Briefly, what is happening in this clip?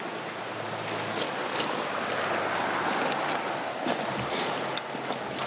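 Steady rush of a nearby stream, with small clicks and rustles of a pack's zipper and gear being handled.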